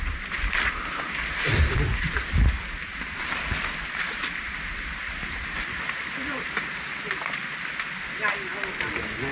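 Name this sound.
rain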